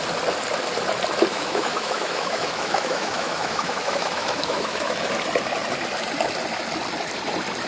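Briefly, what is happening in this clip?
Small hill stream running downhill, a steady rushing of water.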